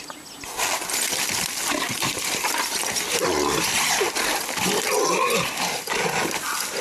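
A horse bucking in a dirt pen, its hooves striking the ground again and again, with loud cries from about three to five and a half seconds in.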